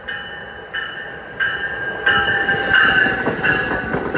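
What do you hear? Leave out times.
An NJ Transit train arrives.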